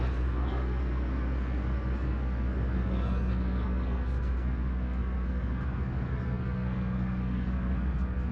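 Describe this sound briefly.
A car ferry's diesel engines running with a steady low drone and several steady hum tones, heard from the vehicle deck.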